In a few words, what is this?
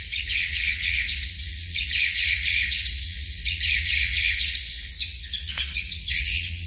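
swiftlet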